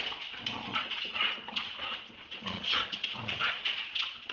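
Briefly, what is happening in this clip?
Two Staffordshire bull terriers play-fighting over a rope toy in a tug of war: continuous dog noises with many irregular clicks and scuffles from the tussle.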